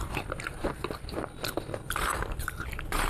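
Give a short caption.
A person biting and chewing broken clay shards.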